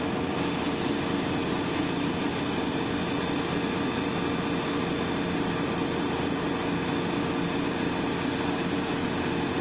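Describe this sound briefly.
Fire engine's diesel running steadily while it drives the fire pump, with the hiss of high-pressure water streams from the monitor and deck gun.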